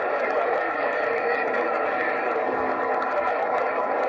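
President HR2510 radio's speaker giving out steady, loud static with several faint steady whistling tones running through it, with no voice on the channel. The sound is thin and tinny, as from a small speaker.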